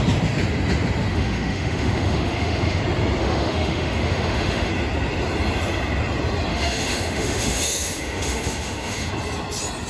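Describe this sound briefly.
Freight train's intermodal container cars rolling past close by: a steady rumble of steel wheels on rail, with brief wheel squeals and clicks over the rail joints.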